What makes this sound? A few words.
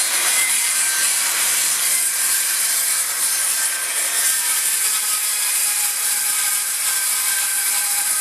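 circular saw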